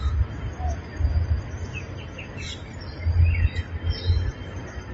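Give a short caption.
Several birds calling and chirping.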